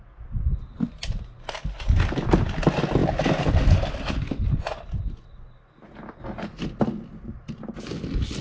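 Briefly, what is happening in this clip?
Small stones poured from a metal can onto a flat panel and pushed about by hand, clattering and rattling in two spells.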